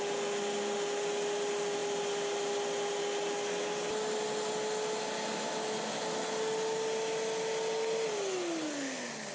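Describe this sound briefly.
Cordless drill spinning an abrasive bit against a rusty, thin-walled steel coolant pipe, grinding off the rust: a steady motor whine with a scouring rasp.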